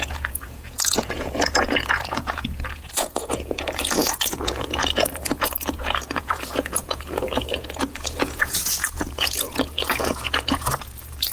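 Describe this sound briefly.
Close-miked chewing and wet mouth sounds of eating raw beef spinal cord, a dense run of rapid clicks and smacks.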